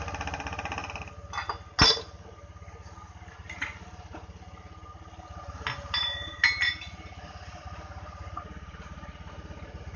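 Honda Vario 125 scooter's fuel-injected single-cylinder engine starting and settling into a steady idle, its first start after the injector and throttle-body cleaning. A single sharp knock comes about two seconds in, and a few metallic clinks come around five and a half to six and a half seconds in.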